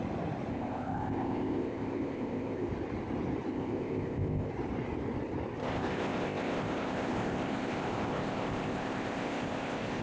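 Surf breaking on a sandy beach: a steady rushing noise. About six seconds in it changes abruptly and becomes louder and brighter.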